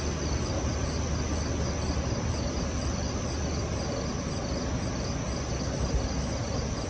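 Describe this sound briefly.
Night insects chirring steadily in a high pulsing trill over low background noise.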